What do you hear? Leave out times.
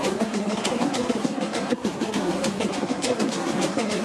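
Narrow-gauge steam train running steadily behind the 0-6-2 well tank locomotive "Graf Schwerin-Löwitz", heard from the carriage right behind its tender: a continuous rumble of the moving train with frequent wheel clicks on the rails.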